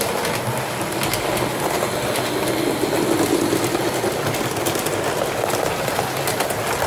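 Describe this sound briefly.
HO scale model train running along the track.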